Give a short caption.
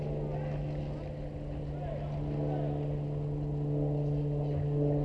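Ice hockey game ambience: scattered clicks and knocks of sticks, skates and puck, with faint voices.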